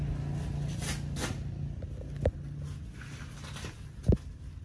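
A few sharp knocks and clunks from a glazed ceramic bonsai pot being turned by hand on its round stand, the loudest about four seconds in, over a steady low hum that fades out partway through.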